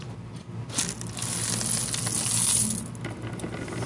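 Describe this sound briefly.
Dry egg noodles poured out of a container onto carpet: a sharp click.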